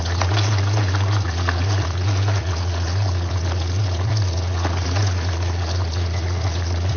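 Wooden spoon scooping chicken and gravy out of an enamelled pot and onto a plate of rice: soft wet scraping and a few faint taps, over a steady low hum and hiss.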